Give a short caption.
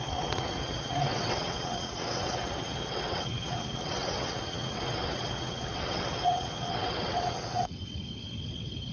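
Night insects chirring.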